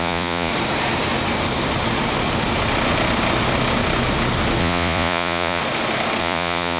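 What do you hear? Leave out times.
Piper PA-28's engine and propeller running steadily with wind rush, heard inside the cockpit as a loud even noise.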